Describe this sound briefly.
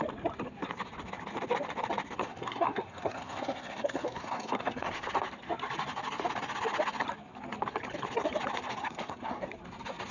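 Hand scraping and rubbing on a part: a dense, irregular run of small scrapes and clicks, with no motor running.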